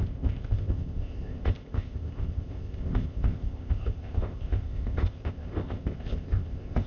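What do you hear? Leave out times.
Steam-hauled narrow-gauge train running, heard from a carriage.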